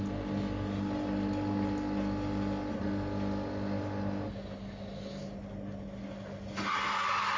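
Capsule coffee machine brewing: a steady, pulsing pump hum, then, near the end, a sudden loud hissing rush as the liquid starts pouring into the cup.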